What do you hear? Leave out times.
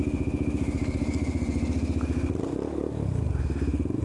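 Yamaha Fazer 250's single-cylinder four-stroke engine running at a steady fast beat.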